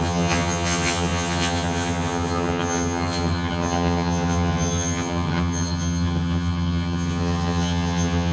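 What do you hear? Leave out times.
Caterpillar D6R XL crawler dozer's diesel engine working hard as the dozer pushes earth, its pitch dropping and recovering several times as the load changes.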